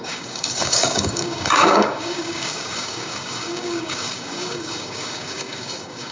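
A metal pot clunks once on the counter about two seconds in. Then a paper towel rubs back and forth across a granite countertop, wiping it down.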